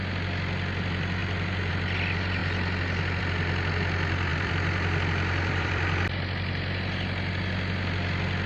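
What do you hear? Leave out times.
Farm tractor's diesel engine running steadily under load as it grades soil with a front blade, growing gradually louder as it comes closer.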